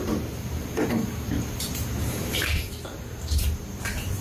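Metal spoon scraping and digging at ice cream in a paper tub, with a few short, sharp knocks, the loudest about two and a half seconds in.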